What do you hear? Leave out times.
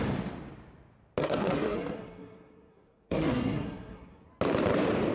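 Aerial firework bursts from consumer firework batteries going off in quick succession.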